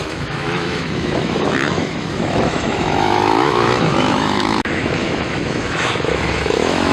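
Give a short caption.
Several motocross bike engines revving hard as riders race by, the pitch rising and falling repeatedly as they open and close the throttle and shift gears.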